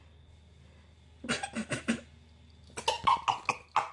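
Coughing in two runs of short hacks: four about one and a half seconds in, then a quicker, louder run near the end.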